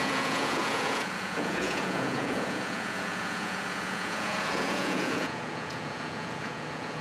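John Deere tractor's diesel engine running steadily, with abrupt changes in the sound about a second in and again near the end.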